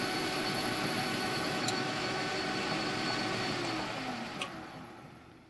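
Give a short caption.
Metal lathe running steadily with a brass workpiece spinning in its chuck.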